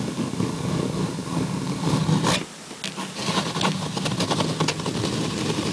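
Long fingernails and fingertips tapping and scratching quickly on a hard tabletop: a soft, continuous patter with a sharp click about two seconds in and scattered crisper taps after it.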